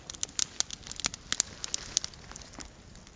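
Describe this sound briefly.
Stones knocking together as they are set into a fire ring.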